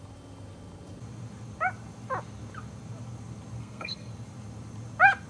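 Very young puppies squeaking and whimpering: about five short high squeaks, each rising and falling in pitch, the loudest near the end, over a low steady hum.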